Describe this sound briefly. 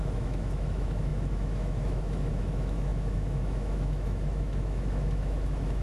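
Steady car cabin noise from inside a car driving on a snow-covered road: a constant low engine and tyre drone, with a few light rattles.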